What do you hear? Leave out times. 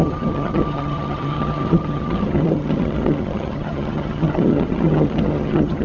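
Inside a car idling at a stop in the rain: irregular tapping and thuds, typical of rain on the roof and windshield, over a low steady engine hum. Vehicles swish past on wet pavement.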